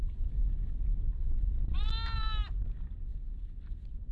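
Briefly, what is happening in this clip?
A goat stranded in floodwater, bleating.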